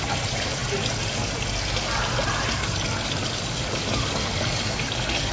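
Steady running water.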